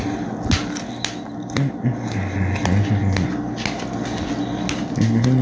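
A run of sharp, irregular clicks, roughly one or two a second, over a low, wavering hum.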